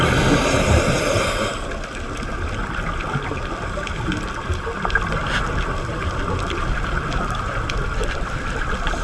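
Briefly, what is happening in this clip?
Scuba diver breathing through a regulator underwater.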